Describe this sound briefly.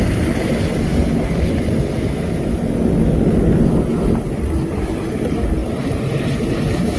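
Watercraft engine running steadily underway, a low even hum, with wind buffeting the microphone and water rushing past the hull.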